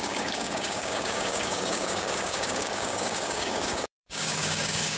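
Cubed marinated tofu with peas, onion and garlic sizzling and bubbling gently in oil in a frying pan, a faint, even crackle. It drops out briefly about four seconds in and comes back louder.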